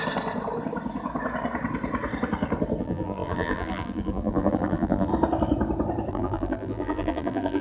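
Helicopter flying low overhead, its rotor blades beating in a fast, steady chop that swells a little louder near the middle.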